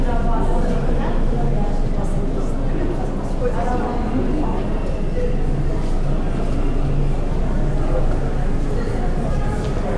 Quartier Nord, Bruxelles, Belgique - Bruxelles Nord
Long ambience of the platforms in the big train station of Brussels North.